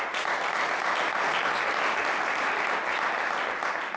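Audience applause breaking out suddenly as the piece ends, a dense, steady patter of many hands clapping.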